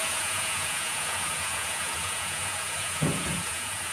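Food sizzling steadily in a hot wok as sliced cabbage is tipped in from a colander, with a single knock about three seconds in.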